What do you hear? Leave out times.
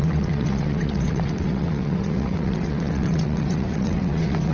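Small dogs' claws ticking on wooden boardwalk boards, with harness tags and leash clips jingling, in many fine irregular clicks.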